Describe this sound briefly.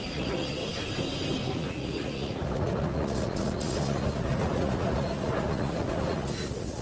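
Steam locomotive running on the line, heard from the footplate.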